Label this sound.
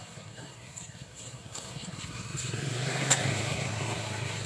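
motorcycle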